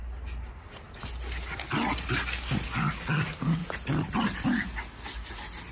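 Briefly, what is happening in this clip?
Jack Russell terriers play-wrestling.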